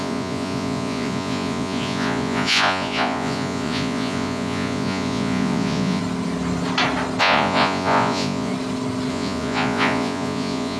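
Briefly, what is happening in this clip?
Steel folding garage gate being opened and closed by hand: repeated sharp metal clanks and knocks as the hinged panels fold and meet.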